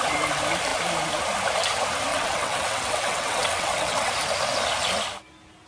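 Shallow woodland brook rushing steadily over stones, a dense, even splashing that cuts off suddenly about five seconds in.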